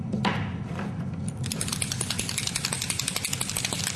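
A single knock about half a second in, then a fast run of light clicks or rattles, about a dozen a second, from about one and a half seconds in.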